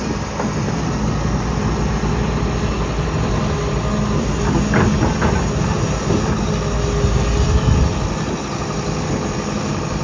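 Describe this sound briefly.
Heavy diesel construction machinery running steadily, an excavator and a dump truck, with several bursts of clanking and rattling.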